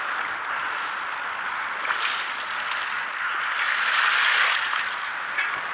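Full-suspension mountain bike's tyres rolling over a wet dirt track, then splashing through a puddle about four seconds in, with a louder swell of slosh and spray.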